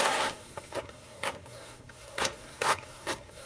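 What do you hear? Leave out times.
Canon inkjet printer printing a sheet of labels.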